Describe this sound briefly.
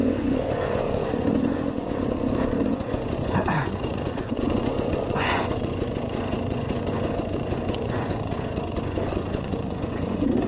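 KTM enduro motorcycle engine revving up and down as the bike picks its way up a rocky trail, heard close up from the bike itself.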